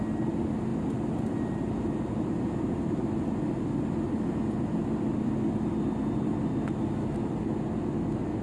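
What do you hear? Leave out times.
Steady drone of an airliner's jet engines heard inside the passenger cabin in flight after takeoff.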